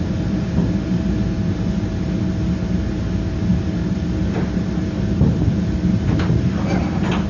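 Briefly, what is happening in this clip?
Boat engine running with a steady low drone.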